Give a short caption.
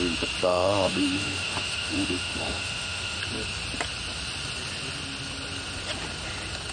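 A few short, wavering vocal calls.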